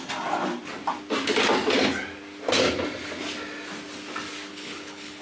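Wooden birdhouse parts handled on a workbench: several separate wooden knocks and scrapes, the sharpest about three seconds in. A faint steady hum follows.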